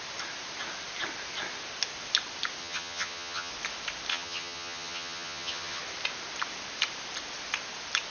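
Monarch caterpillar chewing a milkweed leaf: a quick run of tiny, crisp clicks, about three a second and uneven in strength, each one a bite into the leaf.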